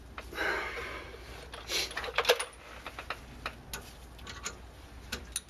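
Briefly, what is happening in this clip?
Ratchet wrench with a hex-bit socket clicking in short irregular runs as it backs bolts out of a car's steering knuckle.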